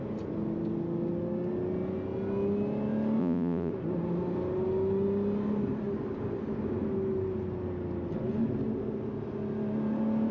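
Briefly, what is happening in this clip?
Lotus Emira's supercharged 3.5-litre V6 running under way, its engine note rising and falling in pitch again and again as the car speeds up and eases off.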